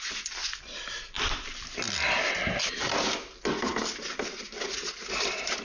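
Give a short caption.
Metal tools and parts clattering and scraping, with scattered knocks and thunks, as work on a motorcycle begins.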